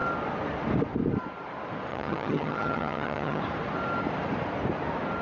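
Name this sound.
reversing alarm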